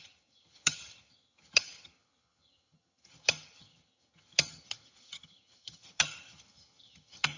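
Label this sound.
hoof knife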